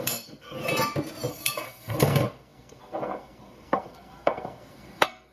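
Metal kitchenware clattering and clinking as it is handled. There is a run of louder clanks in the first half, then three separate sharp clinks near the end.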